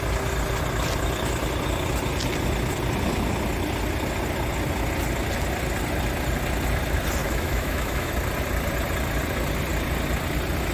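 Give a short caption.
Scania R520 tractor unit's V8 diesel engine idling steadily, with a low, even rumble.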